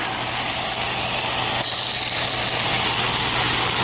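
Egg whites and yolk frying in butter in a hot pan: a steady sizzle that grows louder and brighter about halfway through.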